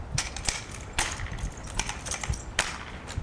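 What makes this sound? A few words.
handheld object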